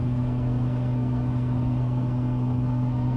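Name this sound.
motorcycle engine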